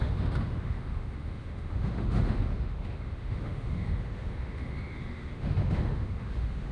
旗津輪渡站, Kaohsiung City - Down from the ferry boat
Down from the ferry boat, Very hot weather, Traffic Sound